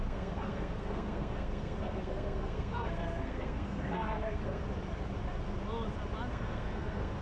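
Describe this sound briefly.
Indistinct voices of people talking off and on over a steady low rumble.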